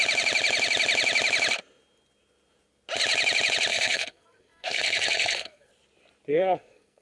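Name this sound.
airsoft gun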